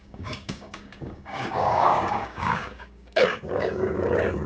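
Rottweiler growling in play as she goes at a basketball, in rough stretches that grow longer and steadier over the second half. A few short knocks come in the first second.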